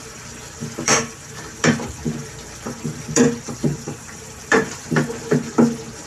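A metal utensil clicking and scraping against a nonstick frying pan while stirring and breaking up sardines simmering in sauce. The clicks come every second or so, the strongest about half a second in and again past the middle, then quicker lighter taps near the end, over a faint sizzle.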